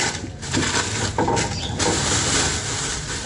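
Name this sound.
plastic bag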